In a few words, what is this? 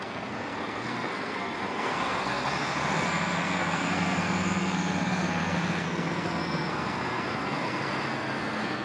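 tractor engine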